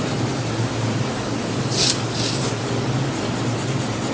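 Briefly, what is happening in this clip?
Red coloured pencil scratching on paper in many quick shading strokes, over a steady low hum.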